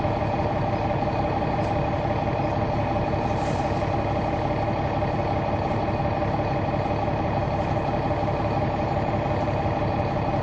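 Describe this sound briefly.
Caterpillar C-9 diesel engine of a Neoplan AN459 articulated bus running steadily at idle, heard on board.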